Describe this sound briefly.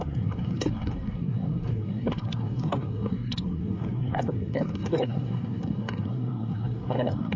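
Rapid, sped-up clatter of tools and debris being picked up and tossed about on a minivan's bare cargo floor: many sharp knocks and clicks over a low steady hum.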